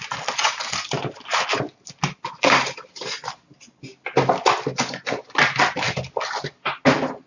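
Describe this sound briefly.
Plastic wrappers of hockey card packs being torn and crinkled by hand, with cards handled.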